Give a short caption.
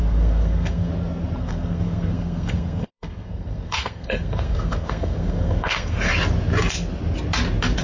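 Close-up chewing and mouth sounds of someone eating chewy sea snail meat, over a steady low hum.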